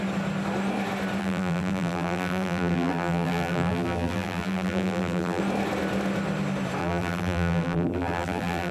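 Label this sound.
car engine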